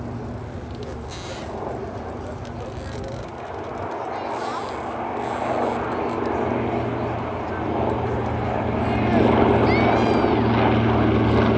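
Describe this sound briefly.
A diamond formation of piston-engined warbirds (a B-25 Mitchell, a Hawker Sea Fury, a Spitfire replica and a Grumman F7F Tigercat) flying past.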